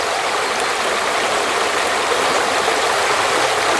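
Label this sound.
stream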